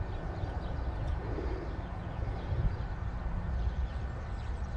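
Steady low rumble of wind on the microphone, then near the end a single sharp click of a putter face striking a golf ball.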